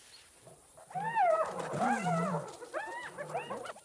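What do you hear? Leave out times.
Spotted hyenas calling.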